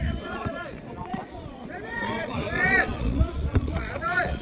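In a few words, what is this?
players' voices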